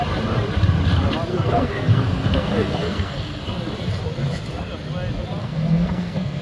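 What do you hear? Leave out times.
Side-by-side UTV engines revving unevenly as they work through deep mud, the engine note rising and falling.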